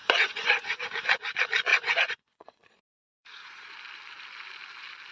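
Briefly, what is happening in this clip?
A metal spatula scraping and stirring food around a steel frying pan set over a wood fire, in quick repeated strokes.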